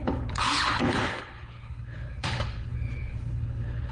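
Cordless nail gun firing nails through thin wooden stays into an MDF frame: a few sharp shots, the loudest about a second in after a short rush, and another about two and a half seconds in.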